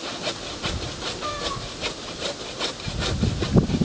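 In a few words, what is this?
hand saw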